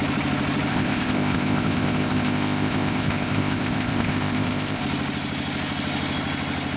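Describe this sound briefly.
Band sawmill running steadily, its blade cutting lengthwise through a large log over the drone of the machine's drive.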